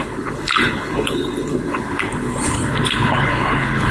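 A person chewing crisp baked banana chips, with sharp, irregular crunches; the loudest comes a little under a second in.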